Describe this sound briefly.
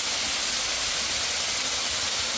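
Waterfall cascading down a rock face into a rocky mountain stream: a steady rush of falling and splashing water.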